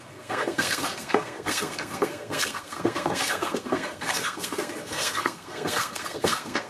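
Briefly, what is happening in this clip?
Hand plane taking quick, repeated cutting strokes along a wooden post, each stroke shearing off a shaving.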